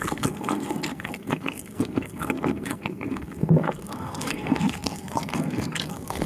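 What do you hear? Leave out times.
Close-miked chewing of sweet potato pizza, with crunching crust, crackles and wet mouth sounds.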